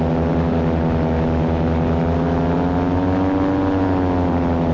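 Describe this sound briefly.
Paramotor engine and propeller running steadily in flight, its pitch drifting gently up and down a few times.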